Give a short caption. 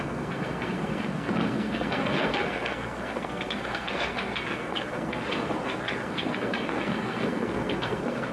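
A wheeled hospital gurney being pushed along a hard floor, its casters and frame rattling with a continuous, irregular clatter.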